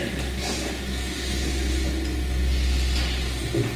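A steady low hum with no speech, over faint, indistinct room sound.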